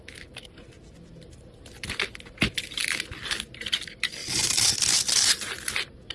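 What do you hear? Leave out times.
Metal blades scraping and cutting across bars of soap, shaving off flakes and small cubes.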